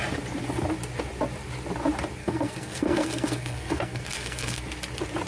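Hands handling motherboard packaging: the cardboard box insert rustling and scraping, then clear plastic cable bags crinkling, in irregular small crackles and taps. A low steady hum runs underneath.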